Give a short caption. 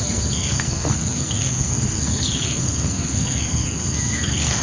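Outdoor ambience of insects: a steady high-pitched buzz.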